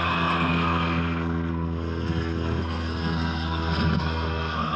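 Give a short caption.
Scale RC crawler trucks running slowly over dirt, leaves and sticks.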